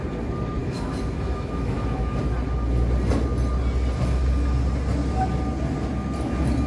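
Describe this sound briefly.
Vintage Sóller electric tram, two wooden cars, rolling slowly across a town square on its rails.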